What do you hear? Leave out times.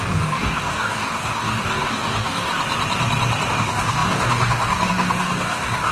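Model railway trains running on the layout: a steady whirr of small electric locomotive motors with wheels rattling over the rails.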